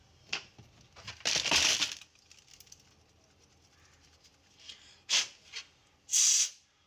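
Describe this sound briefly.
Plastic laptop case parts clattering and knocking as they are handled and set down, with a few short blasts of breath blown onto the fan and heat sink to clear dust from between them.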